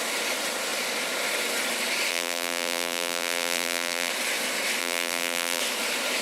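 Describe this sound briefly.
Eurocopter EC135 air-ambulance helicopter running on the ground: a steady whine of its twin turbine engines with the whirr of the turning main rotor and fenestron tail fan, holding a constant pitch and level.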